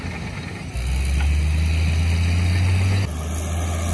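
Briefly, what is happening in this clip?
Heavy diesel engines of dump trucks running steadily while the trucks hold their beds tipped to unload dirt.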